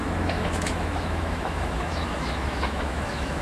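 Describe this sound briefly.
Diesel railcar approaching slowly along the track, its engine a steady low drone. Short high chirps sound over it.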